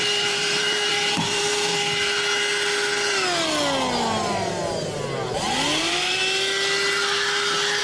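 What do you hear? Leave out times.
AGARO Extreme handheld wet & dry car vacuum cleaner running with its nozzle worked directly over seat fabric and floor carpet: a steady high motor whine with a rush of suction air and a couple of brief clicks.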